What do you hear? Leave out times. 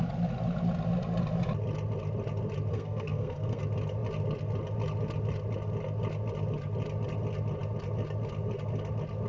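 Turbocharged 5.3-litre LS V8 in a 1968 Pontiac GTO idling steadily, with no revving.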